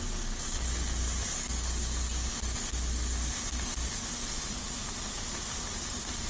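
Marinated pork bulgogi sizzling faintly on a hot indoor grill plate, with a few sharp clicks of metal tongs on the grate a little before the middle as another piece is laid down.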